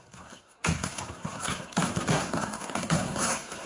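Cardboard box flap covered in packing tape being pulled open: irregular crackling, tearing and scraping of tape and cardboard that starts about a second in, with a few louder knocks.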